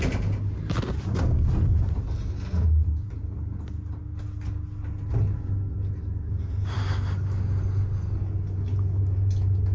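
Otis 2000 hydraulic lift: the doors finish closing with a few clunks and knocks, a low thump follows, then the car travels upward with a steady low hum.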